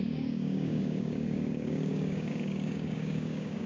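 Scania coach's diesel engine running steadily, a loud low drone close by.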